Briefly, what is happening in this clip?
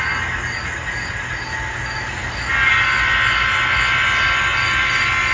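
ESU LokSound sound decoder in an N scale Alco C420 model locomotive playing its multi-chime air horn through the model's small speaker as the train pulls out.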